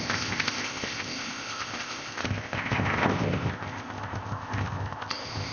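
Mountain bike rolling fast down a dry dirt trail: a steady rumble of knobby tyres on dirt and gravel, with the bike rattling and clattering over bumps, most densely about two and a half seconds in.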